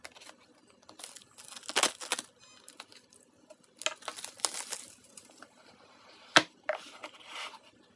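Clear plastic shrink-wrap being picked at, torn and crinkled off a cardboard smartphone box, in irregular rustling crackles with a sharp click about six and a half seconds in.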